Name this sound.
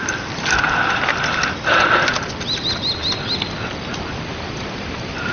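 breathing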